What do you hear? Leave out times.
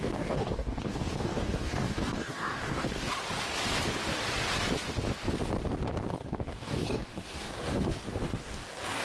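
Wind buffeting the microphone over the steady rush of surf breaking on a sandy shore.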